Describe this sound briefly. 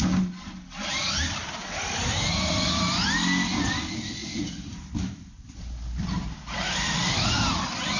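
Large-scale RC truck built on Losi 5ive-T parts being driven hard: its motor and drivetrain whine, rising and falling in pitch with the throttle, over a rough rumble of tyres on the ground. The sound drops away briefly a few times.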